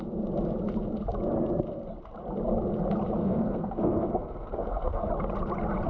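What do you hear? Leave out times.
Muffled underwater sound picked up by a submerged camera.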